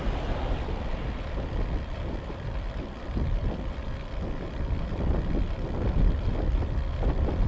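Wind buffeting the microphone of a bike-mounted camera while riding, a steady low rumble mixed with road noise, as a van passes close by at the start.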